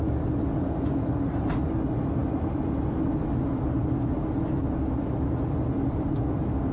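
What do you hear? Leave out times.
Steady cabin noise of a Boeing 737-800 on approach, heard from inside the cabin beside the wing and its CFM56-7B engine: a continuous engine hum over airflow rumble and hiss.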